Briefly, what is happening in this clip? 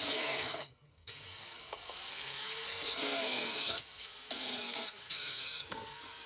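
A corded power tool run in two loud bursts.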